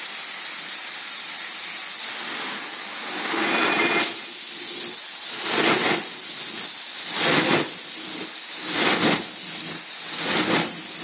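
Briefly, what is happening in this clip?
Large 1933 Burmeister & Wain diesel engine turning over: a steady hiss.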